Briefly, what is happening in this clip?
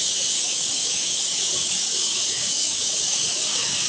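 French fries deep-frying in a kadai of hot oil, sizzling steadily. The tone of the sizzle shifts abruptly a few times.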